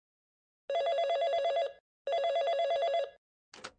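Desk telephone ringing twice, each ring a rapid trill about a second long, then a short click as the handset is picked up near the end.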